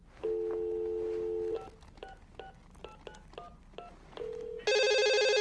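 Telephone call being placed: a steady dial tone for about a second, then a quick run of touch-tone keypad beeps dialing a number, then a phone ringing loudly for about a second near the end.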